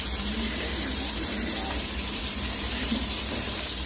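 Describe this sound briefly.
Pieces of sun-dried cá dứa catfish sizzling steadily as they fry in hot oil in a wok.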